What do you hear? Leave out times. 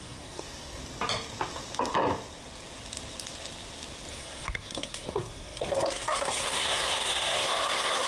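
Croissant dough sizzling inside an electric waffle maker as croffles cook.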